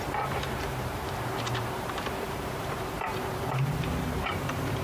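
A few faint, sharp metallic clicks as a bolt is worked by hand through a steel luggage-mounting bracket, over a faint low hum.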